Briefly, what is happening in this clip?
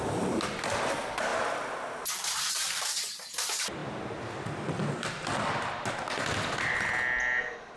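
Skateboards rolling on the wooden surfaces of an indoor skatepark, with the sharp clacks of tail pops, landings and grinds on a ledge and a rail in a large hall.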